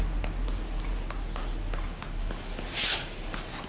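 Barber's cloth cape rustling as it is tugged and handled at the client's neck, with light taps and clicks, and a short swish about three seconds in.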